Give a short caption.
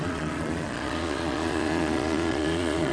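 Outboard motor running with the boat under way.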